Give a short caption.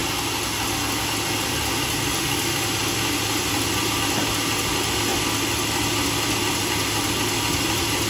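Band sawmill cutting through a large teak log: a steady rasp of the blade in the wood over the machine's low hum.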